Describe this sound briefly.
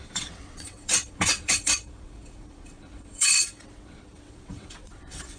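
Clicks and knocks of small carburettor parts being handled.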